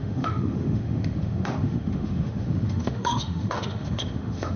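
Pickleball paddles striking a hard plastic ball in a doubles rally: a string of sharp pocks, starting with the serve about half a second in and coming faster in the second half as the players trade shots at the net.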